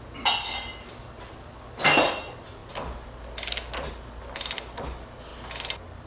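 Large ratchet wrench on a hydraulic cylinder's rod nut: two ringing metallic clanks, the louder one about one and a half seconds in, then three short bursts of ratchet clicking as the wrench is swung back between pulls.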